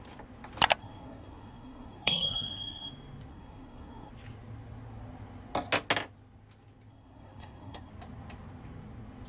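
A few sharp clicks and taps of small hard objects, including one metallic ping that rings out clearly and fades over about a second; a double click comes before it and a quick run of three or four clicks follows. A low steady hum sits underneath.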